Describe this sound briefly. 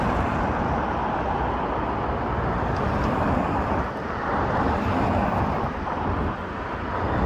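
Road traffic: cars driving past on the road, a steady rush of tyre and engine noise.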